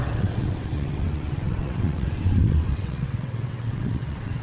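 Street traffic noise, a motor vehicle running nearby, briefly louder about two and a half seconds in.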